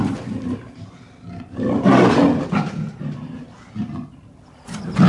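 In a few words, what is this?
tiger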